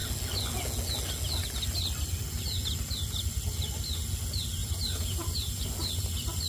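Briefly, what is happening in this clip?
Newly hatched chicken chicks peeping without pause.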